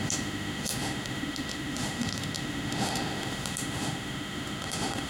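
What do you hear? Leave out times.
Small hard-plastic Kinder Surprise toy pieces being handled and pushed together, giving irregular sharp clicks and taps, about a dozen spread unevenly. A faint steady hum lies underneath.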